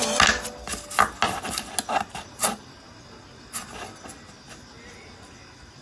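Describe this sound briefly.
Hand-held sharpening stone drawn along a steel knife edge in repeated scraping strokes. A few scattered strokes come first.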